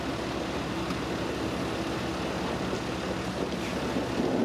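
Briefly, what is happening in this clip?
Cat 312DL excavator's diesel engine and hydraulics working steadily while it swings and dumps buckets of dirt, with the dump truck's engine running alongside.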